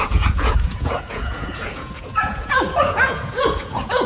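American Bulldogs at rough play: a run of short, high yips and whines with falling pitch in the second half, over scuffling noise.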